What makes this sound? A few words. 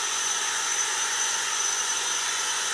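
leaf blower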